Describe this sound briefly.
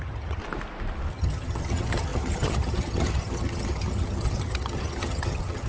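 Bicycle clattering and rattling over the rough wooden plank deck of an old trestle bridge, with many quick knocks over a low rumble.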